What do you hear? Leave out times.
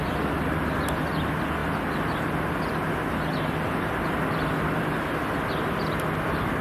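Steady rumble with a constant low hum, like a machine running at a distance. Many short, high, falling bird chirps sound over it.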